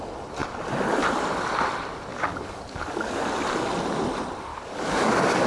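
Small waves washing up and draining back on a pebble beach, swelling and easing, with the largest wash about four and a half seconds in. Crunching footsteps on the shingle come as a few sharp clicks.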